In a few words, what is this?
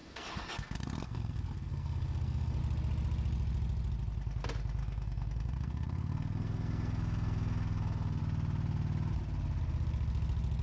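motorcycle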